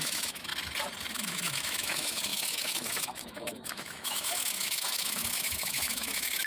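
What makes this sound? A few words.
metal scraping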